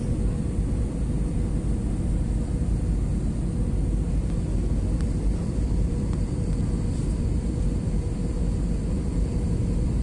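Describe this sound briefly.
Steady cabin noise inside an Airbus A321 on approach for landing: turbofan engine drone and airflow rumble heard from a window seat beside the engine, with a steady mid-pitched hum running through it.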